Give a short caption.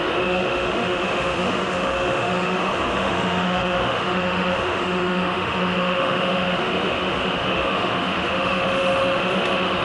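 Boat diesel engine running with a steady drone and hum over a constant wash of noise.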